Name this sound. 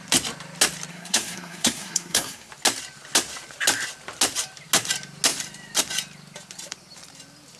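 spade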